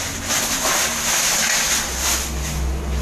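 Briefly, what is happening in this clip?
Irregular rustling and small knocks of loose objects and plastic packets being handled and moved about, over a faint steady background hum.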